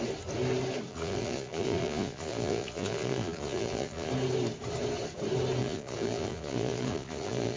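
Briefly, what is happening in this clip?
Electrolux Turbo Flex LQ11 top-load washing machine agitating a full tub: the motor hums and the agitator churns the laundry back and forth in a steady, repeating rhythm.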